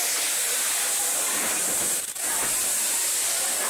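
Steady hissing noise of factory machinery around a running heat-transfer cup printing machine, with a brief drop in level about two seconds in.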